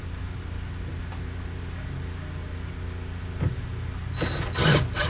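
Cordless drill-driver spinning in short bursts, three quick runs in the second half, driving a screw into the bottom edge of a car door panel.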